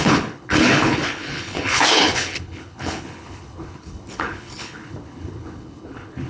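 Hollow plastic toy bowling pins knocked over, clattering and rolling on a concrete floor: a run of sharp knocks, loudest about one and a half seconds in, growing lighter toward the end.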